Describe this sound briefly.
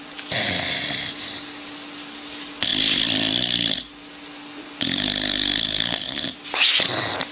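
Sleeping boxer dog snoring.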